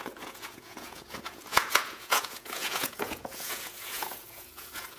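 Cardboard box flaps being opened and a sheet of foam packing unwrapped by hand: rustling and crinkling, with a few sharp clicks about two seconds in.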